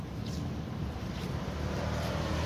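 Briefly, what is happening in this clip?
A motor vehicle passing by.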